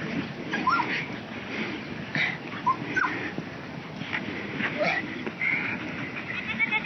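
A goat bleating faintly in several short, separate calls.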